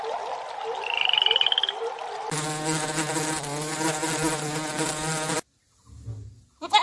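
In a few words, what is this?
goat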